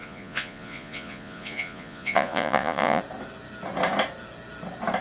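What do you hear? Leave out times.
Brass plumbing fittings and metal tools clinking and clattering irregularly as a ball valve and union are handled and fitted together on well pressure tank pipework. A faint steady hum runs underneath.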